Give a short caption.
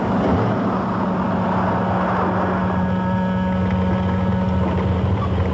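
A car driving along a dirt road.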